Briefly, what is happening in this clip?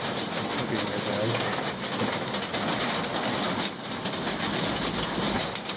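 Steady rain falling, with scattered knocks and rustles close to the microphone.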